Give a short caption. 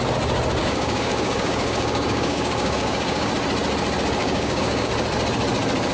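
Multi-head computerized embroidery machine running at speed, its needles stitching in a steady, rapid mechanical clatter.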